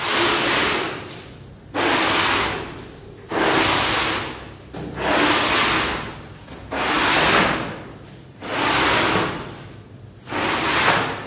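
A brush scrubbing a rug in long, even strokes, one about every second and a half, with short pauses between them; near the end the scrubbing becomes steady.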